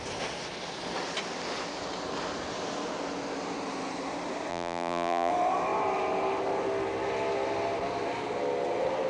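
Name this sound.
boat engine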